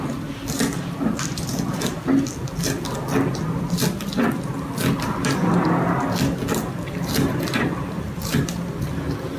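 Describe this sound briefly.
Kitchen knife working on a fish.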